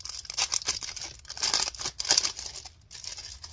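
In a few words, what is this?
plastic bag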